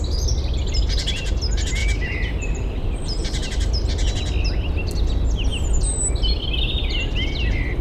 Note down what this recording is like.
Les chants du printemps dans les bois de Chindrieux, mésanges et rouge-gorge, circulation de la RD991 dans le fond.